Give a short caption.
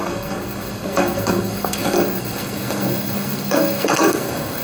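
Glass and metal serving tray clinking and knocking as it is carried and set down on a wooden cabinet. Scattered light clinks.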